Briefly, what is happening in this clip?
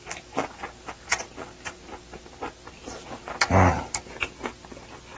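Close-miked chewing of a mouthful of rice wrapped in a steamed pumpkin leaf with doenjang: soft wet mouth clicks and smacks throughout.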